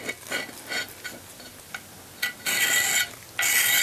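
A small piece of aluminum scraped along the edge of a freshly demolded hydrostone (gypsum cement) cast, shaving off the flashing while the cast is mostly hard but not yet fully cured. Faint scratchy strokes at first, then two louder scrapes in the second half.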